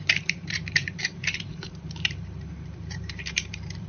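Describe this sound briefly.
Bar of dry soap being carved with a utility-knife blade. There are many short, crisp crunching scrapes and cracks in quick succession as thin curls and flakes are shaved off.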